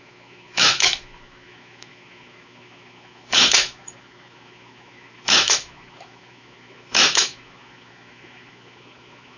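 Solenoid-operated vacuum pump of a 30-watt electric desoldering iron firing four times. Each firing is a sharp double clack as it sucks molten solder out of circuit-board joints.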